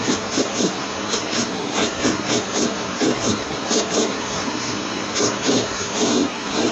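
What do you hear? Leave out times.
Graphite pencil scratching on paper in quick short strokes that come in flurries, as strands of hair are sketched in, over a faint steady hiss.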